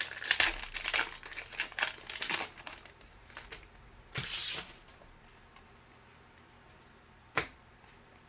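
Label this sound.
card pack wrapper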